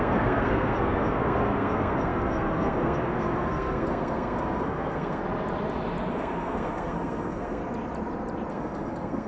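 Twin-engine Airbus A330 airliner passing overhead and climbing away: a steady jet engine rumble with a faint whine, slowly fading as it recedes. Faint regular high chirping sits in the background.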